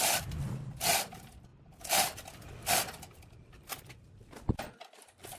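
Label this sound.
chainsaw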